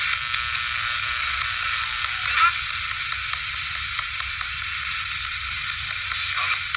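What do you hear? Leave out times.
SB-7 spirit box sweeping through radio stations.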